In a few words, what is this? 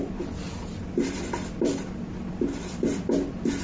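marker pen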